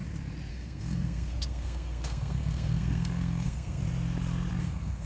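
Motorcycle engine running at low speed, its note pulsing and rising and falling a little, with a few faint clicks.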